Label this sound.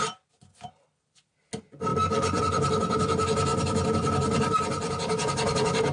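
hand file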